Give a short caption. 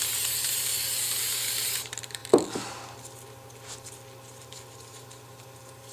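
Aerosol spray paint can spraying in a long, steady hiss.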